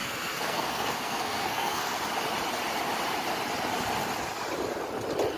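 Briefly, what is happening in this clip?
Steady rush of wind over the microphone and road noise from a moving vehicle, swelling and easing at times.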